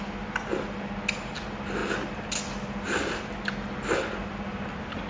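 Instant noodles being slurped up from chopsticks in several short, loud slurps, with a few brief clicks between them.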